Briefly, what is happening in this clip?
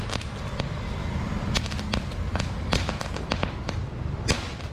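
A saravedi, a long string of small firecrackers, goes off in a fast, unbroken run of sharp cracks and pops.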